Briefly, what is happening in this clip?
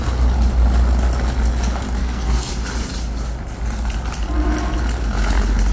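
A small children's bicycle with training wheels rolling over a tiled yard: a steady low rumble with light rattling and clicking from the wheels.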